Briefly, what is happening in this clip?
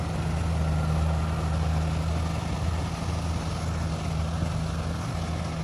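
Small tracked rice combine harvester's engine running steadily under load as it cuts and threshes rice, a constant low hum with mechanical clatter above it.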